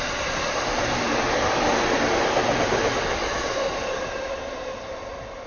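JR East commuter electric train in orange-and-green stripes running past along the platform: wheel-and-track rumble with a steady whine, growing louder to a peak about halfway through, then fading.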